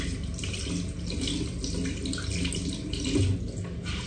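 Water running from a bathroom tap into the sink, splashing over a makeup-remover glove held under the stream to wet it.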